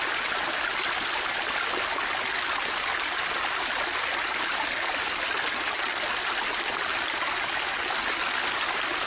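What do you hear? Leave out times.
Tiered fountain's water falling and splashing steadily into its round basin, an even rushing hiss.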